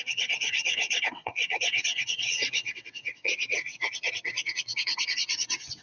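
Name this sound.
crayon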